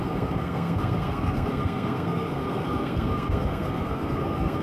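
Coloured pencil shading on a paper worksheet, a faint scratching with small irregular ticks over a steady low background hiss.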